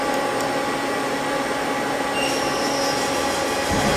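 Mazak CNC lathe running after cycle start: a steady machine hum with a high whine coming in about halfway through. Near the end it grows louder as the machine gets into its cycle.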